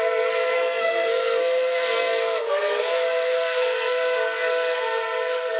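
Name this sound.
steam whistle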